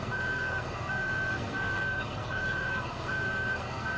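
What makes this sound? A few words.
reversing alarm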